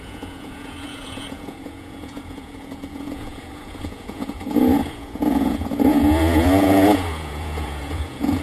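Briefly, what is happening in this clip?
Dirt bike engine running under way on a rough trail, rising and falling in pitch with the throttle, with several loud revving bursts.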